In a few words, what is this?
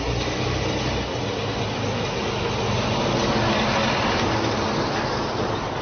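traffic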